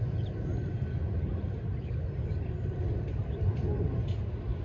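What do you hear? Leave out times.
Steady low rumble of distant city traffic.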